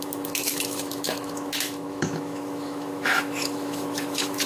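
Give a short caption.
Kitchen utensils clinking, tapping and scraping against a glass mixing bowl and a metal rice cooker pot during food prep, in many short, irregular clicks over a steady hum.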